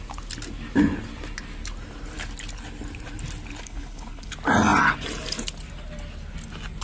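Wet squelching and small clicks of a hand squeezing and stirring soaked fermented rice in water in an aluminium pot, with one louder, brief noisy burst about four and a half seconds in.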